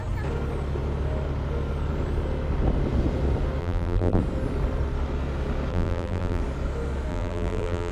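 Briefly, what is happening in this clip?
Motorcycle engine running steadily while riding up a rough dirt track, under a loud continuous low rumble.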